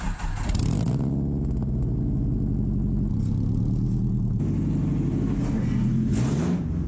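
Nissan Sentra four-cylinder engine running loudly through a true quad exhaust, its revs shifting, with one rev rising and falling near the end.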